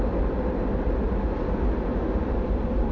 Rome, subway, line B, station Piramide. Travel from Piramide to Circo Massimo
11 August 2010, 08:00